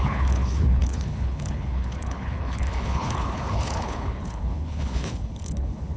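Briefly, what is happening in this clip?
Socket ratchet clicking in short, irregular runs as the throttle body bolts are tightened, over a steady low rumble.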